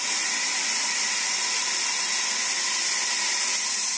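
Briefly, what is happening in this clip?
Sawmill band saw running steadily, its blade cutting through wooden planks pushed along its table by hand.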